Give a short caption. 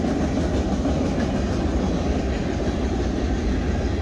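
Union Pacific mixed freight train's cars rolling past at close range: a steady loud rumble with the wheels clicking and rattling over the rails.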